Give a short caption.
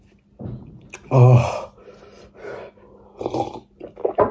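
A man's wordless groans and heavy breaths as his mouth burns from very spicy noodles.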